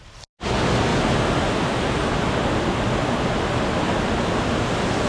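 A steady, loud rush of water falling at a waterfall, which cuts in after a short drop-out about half a second in.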